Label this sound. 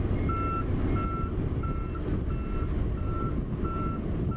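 reversing alarm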